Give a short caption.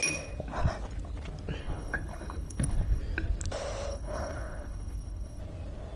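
Close-miked eating of chow mein noodles: wet chewing and slurping, with many sharp clicks and short crackly bursts.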